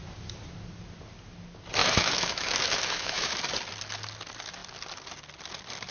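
Tissue paper crinkling and rustling as it is handled. It starts suddenly about one and a half seconds in and dies away over the next few seconds, after faint room tone.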